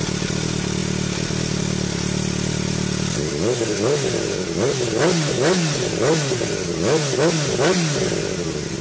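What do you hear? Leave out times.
Kawasaki Ninja H2's supercharged 998 cc inline-four, breathing through an Akrapovic exhaust, idling steadily with the bike standing still.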